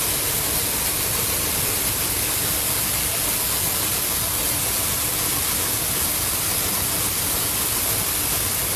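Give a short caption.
Coffee bean color sorter running: a steady, loud hiss of machine noise, with a single sharp click late on.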